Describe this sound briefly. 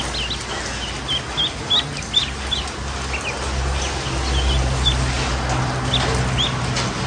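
Newly hatched ducklings peeping over and over in short, high chirps as they feed and drink.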